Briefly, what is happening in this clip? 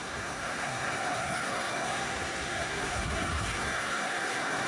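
Electric heat gun running steadily, blowing hot air onto a heat-shrink butt-splice connector to shrink it onto a wire.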